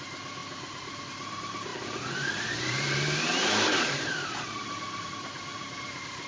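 A 2003 BMW K1200LT's inline four-cylinder engine idles, is revved once to about 3,000 rpm, and settles back to idle. The pitch rises smoothly for about two seconds, peaks about three and a half seconds in, and drops back quickly.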